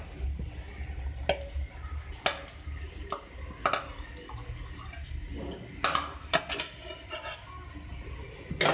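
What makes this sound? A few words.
cookware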